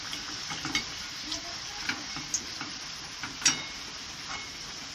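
Potatoes frying in hot oil in a kadai, a steady sizzle, with light clicks and scrapes of a metal spatula against the pan as the fried potatoes are scooped out. The sharpest click comes a little before 4 s in.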